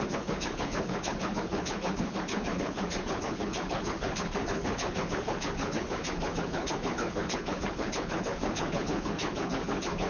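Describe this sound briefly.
Baldwin 2-8-2 steam locomotive working at full power on a climb, heard up close among its driving wheels: a quick, even rhythm of sharp beats over a continuous rushing running noise.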